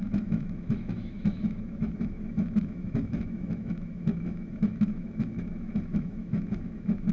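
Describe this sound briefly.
Railroad motorcar (speeder) running steadily along the track, its small engine giving a steady drone, with frequent sharp clicks from the wheels on the rails.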